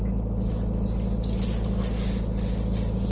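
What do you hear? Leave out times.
Steady low hum inside a parked car's cabin.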